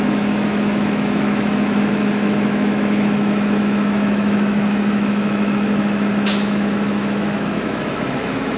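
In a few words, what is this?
engine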